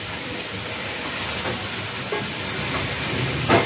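Food sizzling in a steel pot on a gas stove, a steady hiss, with a few light knocks of a wooden spoon stirring against the pot; the last knock, near the end, is the loudest.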